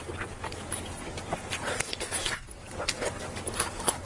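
Close-miked eating of lettuce-wrapped braised pork belly: irregular wet chewing clicks and smacks, with the rustle of lettuce leaves being folded around the meat. A steady low hum runs underneath.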